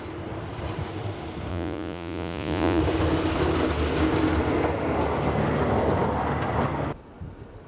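Snow plow truck passing close by with its blade down, engine running and the plow pushing and throwing snow: a loud rush of noise with a steady hum under it that swells over a few seconds and cuts off suddenly near the end.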